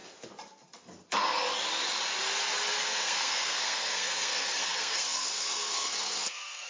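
Large angle grinder switched on about half a second in, its pitch climbing as it spins up, then running steadily as the disc grinds a ring off a rusty 6 mm-walled steel pipe; the sound changes abruptly, lower and quieter, a little before the end. A few light knocks of handling come before it starts.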